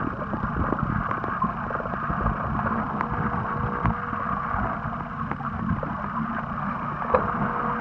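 Muffled underwater sound picked up by a submerged camera: a steady wash of water noise with low knocks and rumble. A faint steady hum comes in twice, about three seconds in and again near the end.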